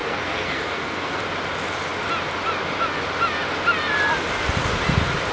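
Brant geese giving a quick series of about six short throaty calls in the middle, over steady surf lapping on a sandy shore. A low rumble comes in near the end.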